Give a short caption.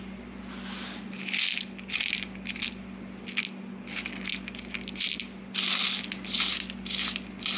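Number 2 lead shot pellets being dumped out of a cut-open 3-inch shotgun shell, giving scattered sharp clicks and short clusters of clicks as they drop and settle.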